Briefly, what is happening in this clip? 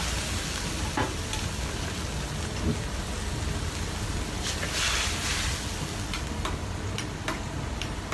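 Vegetables stir-frying in a wok over a high gas flame: a steady rushing noise with sizzling that surges in bursts as the food is tossed, and the ladle knocking against the wok a few times.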